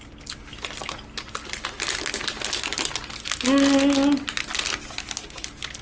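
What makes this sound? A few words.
snack wrapper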